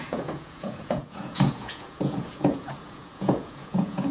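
Hands kneading a flour-and-water dough in a stainless steel bowl: soft, unevenly spaced rubbing and knocking strokes, about two a second, as the dough is pushed and turned against the bowl.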